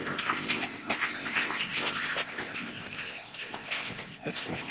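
A thin stream of water pouring into a shallow inflatable paddling pool, splashing on the water and plastic balls, with irregular splashes as children move about in the water.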